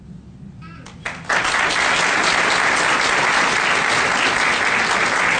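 Audience applauding, starting suddenly about a second in and carrying on steadily; before that only a low room hum.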